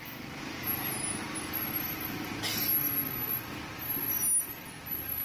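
Low, steady rumble of a large vehicle's engine running at idle, with a short hiss near the middle.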